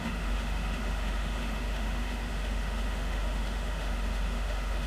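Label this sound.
turn signal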